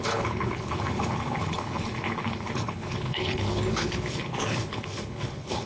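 Vegetables boiling in water in an open steel pot, a steady bubbling with small pops. A metal ladle stirs through them and clinks sharply against the pot a few times.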